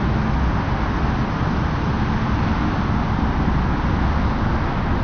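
Audi A3 idling at a standstill, a steady low engine rumble with outdoor hiss.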